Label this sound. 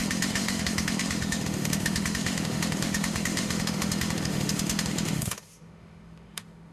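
chainsaw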